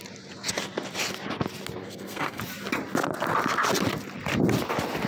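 Handling noise from a phone being moved: cloth rubbing and scuffing over the microphone, with scattered clicks and knocks, loudest from about three seconds in.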